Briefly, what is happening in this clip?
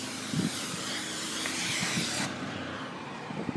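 A fire truck's engine running steadily at idle.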